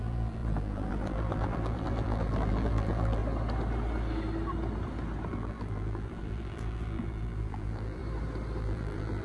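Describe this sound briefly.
Heavy diesel earthmoving machinery, bulldozer and dump truck engines, running with a deep steady drone that shifts slightly in pitch as the engines work.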